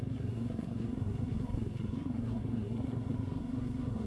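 Small single-cylinder motorbike engine idling steadily and loudly, with a fast, even firing pulse and no revving.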